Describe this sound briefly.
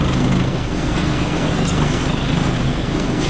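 Boat engine running steadily at low revs: a low, even hum, with a few faint clicks over it.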